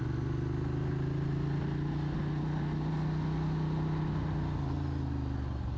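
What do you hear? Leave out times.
Moped engine running under way, its pitch climbing and dropping slowly several times as it speeds up and eases off.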